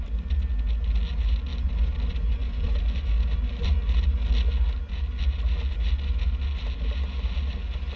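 Wind buffeting the microphone on the deck of a catamaran under sail, a steady low fluttering rumble, with a lighter hiss of water rushing along the hulls.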